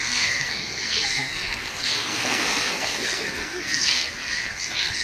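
Many birds calling at once: a busy chatter of short, overlapping high calls.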